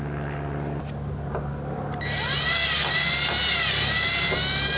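Cordless drill/driver motor whining as it drives into the bus's sheet-metal side. It starts about two seconds in, its pitch rising, then sagging briefly under load before holding steady. Before it, a low steady hum.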